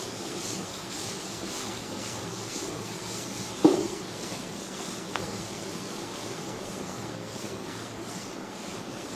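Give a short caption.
Chalkboard duster rubbing back and forth across a blackboard, wiping off chalk writing, as a steady scrubbing hiss.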